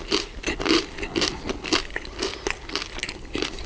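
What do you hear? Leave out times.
Close-miked chewing and biting of pizza, with the crust crunching and crackling in many quick small clicks.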